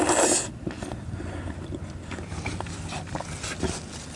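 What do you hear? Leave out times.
Close-miked, juicy crunching of iced watermelon being bitten and chewed.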